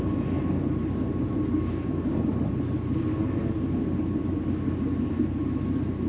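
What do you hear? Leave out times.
Steady low drone of a large engine running, unchanging in level.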